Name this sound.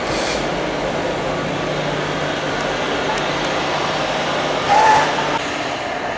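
factory machinery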